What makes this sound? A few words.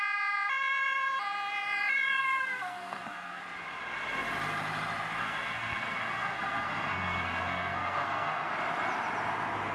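ambulance siren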